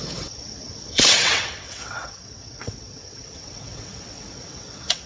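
A single rifle shot about half a second in, sharp and loud with a short echo trailing off, fired at a squirrel up a tree.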